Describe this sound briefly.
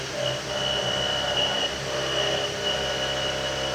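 CNC milling machine cutting a metal block with an end mill: a steady high whine from the spindle and cutter over the machine's hum and cutting noise.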